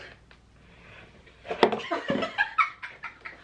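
A cardboard gift-box lid lifted off, faintly, then from a little under two seconds in, loud high-pitched laughing and squealing.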